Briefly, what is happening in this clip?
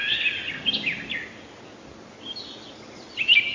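Songbirds singing.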